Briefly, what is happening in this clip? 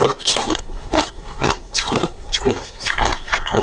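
Crushed ice being bitten and chewed close to a clip-on microphone.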